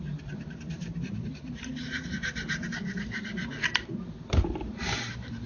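Alcohol prep pad scrubbed quickly back and forth over the textured polymer grip of a Glock 23 frame, a scratchy rubbing that grows stronger about two seconds in. A sharp knock and a low thump come about four seconds in.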